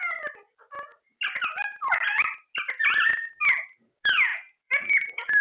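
Alexandrine parakeets calling: a busy run of short squawks and chattering calls, one after another, some sliding down in pitch.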